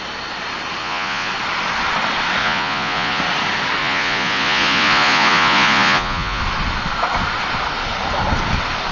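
Highway traffic noise swelling as a vehicle approaches, cutting off suddenly about six seconds in. After the cut comes a lower, uneven rumble of wind on the microphone and traffic.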